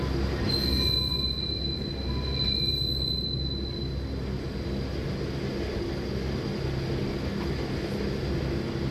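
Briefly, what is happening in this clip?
Gornergratbahn metre-gauge rack-railway train running, heard on board: a steady drone and hum from the motors and running gear.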